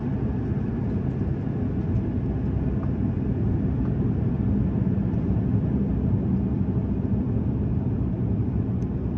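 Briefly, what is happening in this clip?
Airliner cabin noise on approach: a steady low rumble of the engines and the airflow over the fuselage, heard from inside the cabin.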